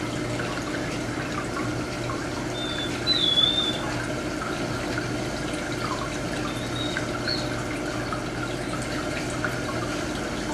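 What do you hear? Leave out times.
Water trickling and splashing in a saltwater aquarium, over a steady hum from the tank's pumps. A few faint high chirps come through.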